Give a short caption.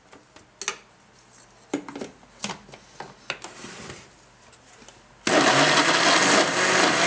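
Plastic clicks and knocks as the lid is fitted and pressed onto a countertop blender's jug.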